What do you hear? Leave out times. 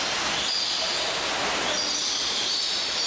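A dense chorus of many small birds chirping in short, high squeaky calls, over a steady rushing background noise.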